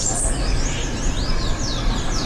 Cruz das Almas, BA, Brasil - Parque Sumaúma
Captacao de audio feita no parque sumaúma, bairro nobre localizado no centro da cidade de Cruz Das Almas-Bahia, Aparelho utilizado PCM DR40